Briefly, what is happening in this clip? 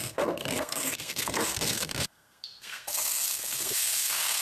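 Cooking sounds from a run of short shots: pastry on baking paper rustling and crinkling as it is unrolled.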